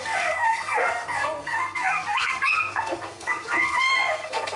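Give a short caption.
A litter of three-week-old beagle puppies whining and yelping, many short high calls overlapping one another.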